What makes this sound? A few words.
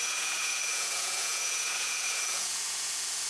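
grinder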